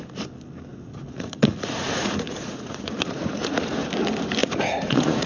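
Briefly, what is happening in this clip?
A knife slicing through clear packing tape on a cardboard box, with tape tearing and crackling in several rasping stretches. The box knocks and scrapes in between as it is handled and turned over.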